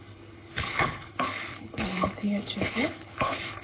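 Wooden spatula stirring fox nuts, peanuts and poha in a wok, with sharp scrapes against the pan over a light oil sizzle. The strokes begin about a second in and come every half second or so.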